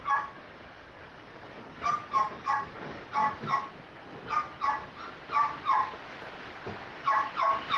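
A dog barking repeatedly, in quick runs of two or three short barks.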